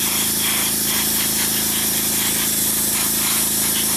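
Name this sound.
airbrush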